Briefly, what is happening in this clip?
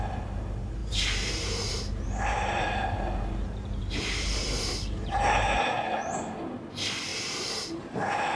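A person doing deep, forceful breathwork.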